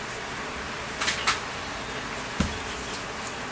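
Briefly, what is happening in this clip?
Wooden coloured pencils being set down and picked up on a wooden tabletop: a handful of light clicks and knocks.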